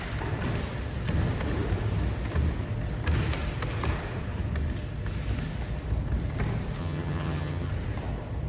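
Indoor room tone with a steady low rumble, broken by scattered soft thumps and taps.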